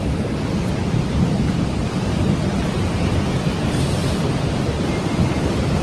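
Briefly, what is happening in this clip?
Steady rushing of fast-flowing river water, an even noise that is strongest low down.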